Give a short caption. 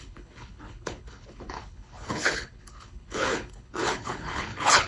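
A zipper being worked on a black fabric reusable mailer pouch.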